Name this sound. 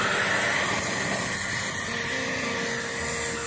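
gas torch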